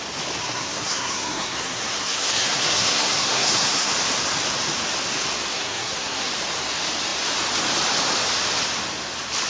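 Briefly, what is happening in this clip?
Small surf breaking and washing up on a sandy beach.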